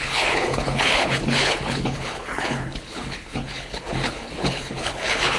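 Nylon fabric and webbing rustling and scraping as a backpack's rolled-up waist belt is pushed and tucked into the sleeve behind its back panel, with a low hum underneath.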